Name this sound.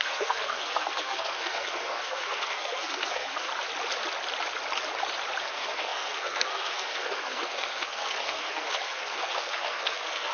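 running water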